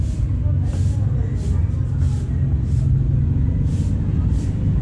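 A soft grass broom sweeping a concrete floor in regular swishing strokes, about one and a half a second, with the dustpan held alongside. A steady low rumble runs underneath.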